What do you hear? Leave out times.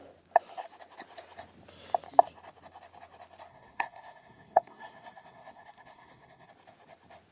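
Kitchen knife cutting a red chilli on a wooden chopping board.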